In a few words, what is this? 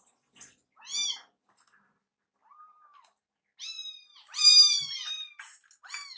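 kitten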